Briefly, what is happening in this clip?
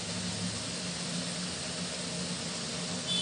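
Vegetables and masala sizzling in a kadai as they fry, a steady hiss over a constant low hum.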